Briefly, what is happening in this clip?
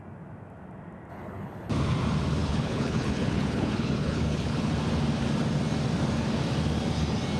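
Jet airliner engines running, heard as a steady loud noise in three abruptly cut stretches.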